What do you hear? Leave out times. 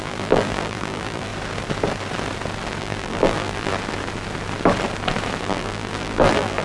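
A steady faint hiss with about eight soft, separate clicks or taps at uneven spacing.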